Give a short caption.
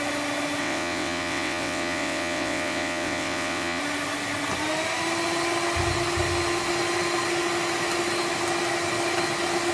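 Electric stand-and-hand mixer running, its twin beaters whisking cake batter in the bowl.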